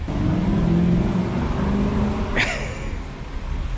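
A motor vehicle's engine droning past, swelling and then fading over about two seconds, with one sharp click near the three-second mark.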